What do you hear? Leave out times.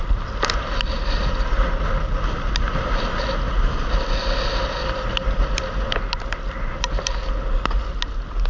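Water splashing and slapping against a stand-up paddleboard as it moves through small sea waves, over a steady low rumble of wind on the microphone, with scattered sharp clicks.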